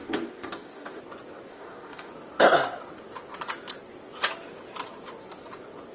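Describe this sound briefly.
Scattered light clicks and taps, in small clusters.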